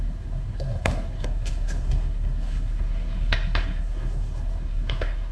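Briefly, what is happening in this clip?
A few light clicks and taps of small hand tools and phone parts being handled on a workbench, over a steady low hum.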